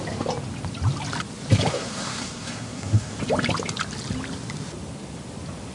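Water lapping against the hull of a small boat riding at anchor, with a few soft, low knocks.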